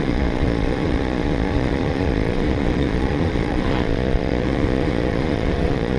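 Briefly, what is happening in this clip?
Small engine running steadily at one speed, sounding like a little chainsaw.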